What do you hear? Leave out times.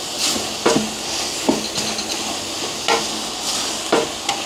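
Long wooden spoon stirring frying sofrito in a large aluminium stockpot, knocking and scraping against the pot several times at irregular intervals.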